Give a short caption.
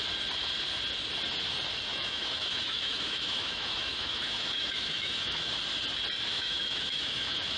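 Freight cars rolling past at a steady speed, a continuous noise of steel wheels on rail with a steady high-pitched hiss over it.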